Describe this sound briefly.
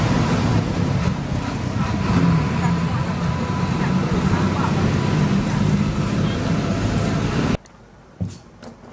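A loud, steady din of voices and general noise in a busy indoor shopping mall.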